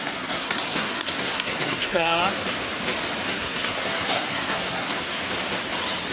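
Ice hockey arena crowd noise, a steady murmur from the stands during play, with a few sharp clicks in the first two seconds and a short voice about two seconds in.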